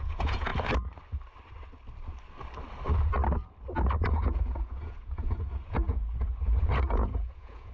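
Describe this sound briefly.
River water splashing and sloshing in irregular bursts as someone moves through it, over a steady low rumble.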